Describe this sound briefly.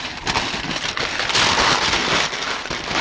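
Masking paper crackling and rustling as it is pulled off a freshly sprayed panel and crumpled.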